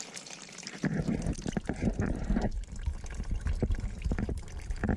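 Engine coolant from an opened drain screw pouring in a thin stream into a plastic basin, splashing and trickling. It grows louder about a second in.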